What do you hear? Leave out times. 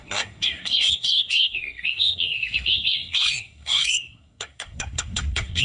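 Javan myna (jalak kebo) singing in full voice: fast runs of sharp clicks and rattling chatter mixed with high whistled notes.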